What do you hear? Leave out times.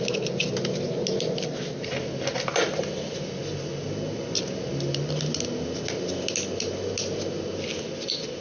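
Metal parts of a steel parachute hook being handled and fitted together by gloved hands.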